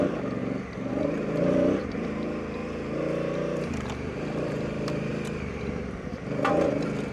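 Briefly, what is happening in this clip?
Honda Africa Twin's parallel-twin engine and exhaust on a slow off-road trail ride, the revs rising and falling again and again with the throttle.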